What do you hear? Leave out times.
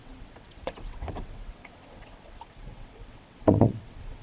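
A canoe being paddled: wooden paddle strokes and knocks of the paddle against the canoe.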